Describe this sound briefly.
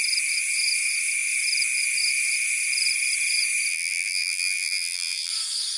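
Chorus of night insects such as crickets, a steady shrill buzzing at several pitches at once.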